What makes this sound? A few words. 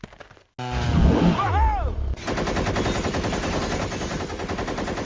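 gunfire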